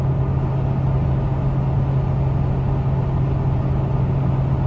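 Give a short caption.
Computer fan running steadily: a strong low hum over an even rushing noise, with no change in speed.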